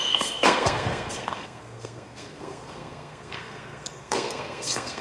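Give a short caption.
Tennis rally on an indoor hard court.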